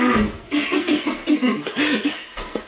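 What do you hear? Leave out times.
A man coughing and making wordless vocal sounds while chewing a Carolina Reaper chip, reacting to its heat.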